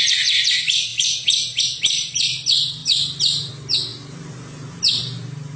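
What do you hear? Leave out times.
White-rumped shama singing.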